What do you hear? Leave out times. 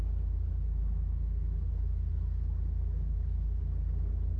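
Motorboat engine running steadily under way, a low drone heard from aboard the boat, with wind buffeting the microphone.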